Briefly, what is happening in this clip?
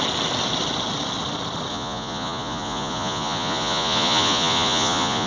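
High electric-motor whine of a small remote-controlled flying model passing overhead.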